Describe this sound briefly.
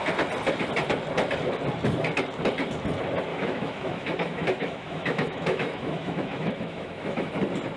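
Model train, a BB301 locomotive with its wagons, running around the layout: a steady rumble of motor and wheels with rapid clicking over the rail joints.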